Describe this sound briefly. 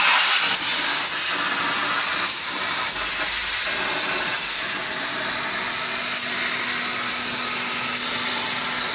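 Plasma cutter torch on a CNC table cutting steel plate, a harsh air-plasma hiss.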